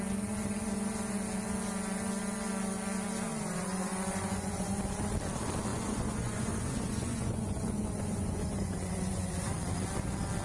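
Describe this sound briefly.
Hubsan H109S quadcopter's motors and propellers whining in flight, heard from the drone itself; the whine is loud and steady, with its pitch shifting several times as the drone manoeuvres.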